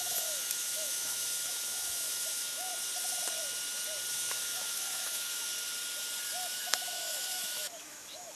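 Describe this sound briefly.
Outdoor forest ambience.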